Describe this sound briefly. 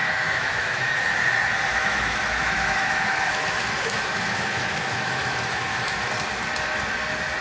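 Model railway trains running on the layout.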